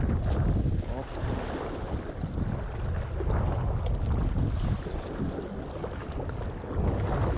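Seawater surging and splashing through a narrow channel in a sandstone rock platform, with wind buffeting the microphone.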